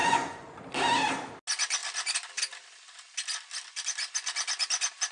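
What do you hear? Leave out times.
Thin jute string rasping and rubbing as four strands are drawn taut from a tensioner and wound onto a paper-wrapped cylinder firework shell turned by hand on steel rollers.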